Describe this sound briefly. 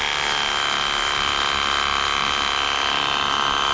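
Ingco 20V cordless pressure washer running steadily on its zero-degree nozzle: the motor-driven pump whines under the hiss of the water jet.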